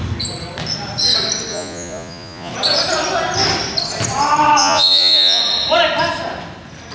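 A basketball bouncing on a hardwood gym floor amid repeated short, high squeaks of sneakers on the court during play, with shouting players mixed in. The sound echoes in a large gymnasium.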